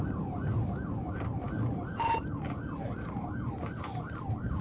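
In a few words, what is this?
police siren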